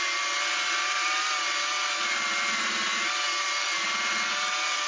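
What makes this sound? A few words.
chainsaw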